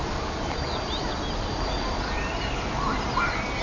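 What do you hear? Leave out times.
Several songbirds chirping and whistling in the surrounding trees, short gliding calls and trills coming one after another, over a steady low outdoor background noise.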